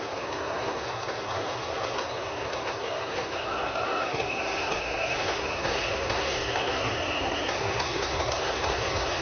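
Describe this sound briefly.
New York City subway train running on an elevated steel line.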